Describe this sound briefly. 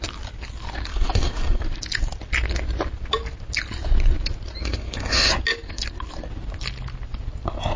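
Close-up eating sounds of rice vermicelli noodles in spicy beef meatball soup: wet chewing and mouth clicks throughout, broken by several long slurps of noodles.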